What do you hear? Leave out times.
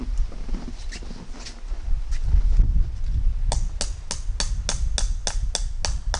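Clatter, knocks and scraping of a 330 body-grip trap and wooden boards being handled at a wooden trap box, over a heavy, uneven low rumble.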